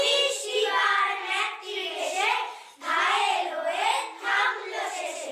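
A group of young girls reciting a Bengali poem in unison, chanting it in two long phrases with a short breath between them about three seconds in.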